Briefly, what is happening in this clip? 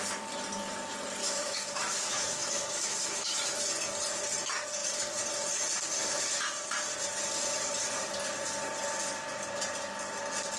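Electric meat grinder running steadily as beef is fed through and minced, a constant motor hum with a steady whine.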